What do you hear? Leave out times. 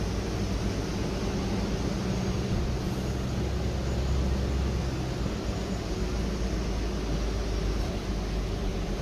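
Cabin noise inside a 2014 Gillig trolley-replica hybrid bus under way: a steady drivetrain hum and road rumble.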